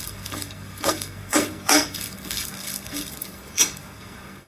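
Steel spoon stirring masala in a non-stick frying pan, with four short clicks of the spoon against the pan, the loudest about two seconds in. A low steady hum runs underneath.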